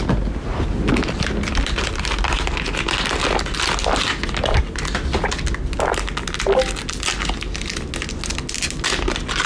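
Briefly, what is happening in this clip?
Plastic and foil wrappers of 2020 Mosaic football card cello packs crinkling and tearing as they are ripped open and handled by hand: irregular crackling throughout, with several louder bursts of tearing.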